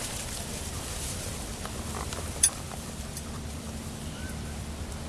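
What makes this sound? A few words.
ambient noise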